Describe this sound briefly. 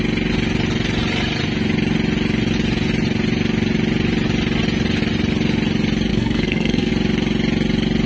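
Outrigger fishing boat's engine running steadily under way, with the rush of water from the wake along the hull.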